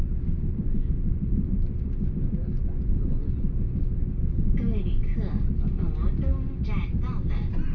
Wujie Township, Yilan County - Tze-Chiang Train
from Yilan Station to Luodong Station, Binaural recordings, Zoom H4n+ Soundman OKM II